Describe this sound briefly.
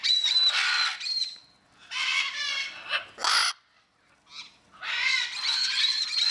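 Blue-and-gold macaws squawking.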